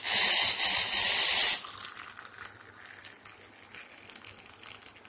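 Just-boiled water poured from a steel pan into the top chamber of a stainless-steel South Indian coffee filter onto the ground coffee. A loud gushing splash lasts for about two seconds, then a much quieter pour with small splashes follows.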